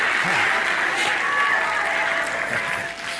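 Church congregation applauding, faint and dying away.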